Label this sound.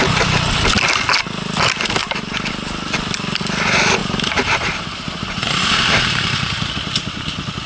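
motorcycle engine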